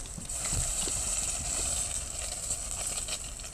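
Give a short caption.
Slices of fish ham sizzling in a small frying pan over a wood fire, with many small crackles and pops.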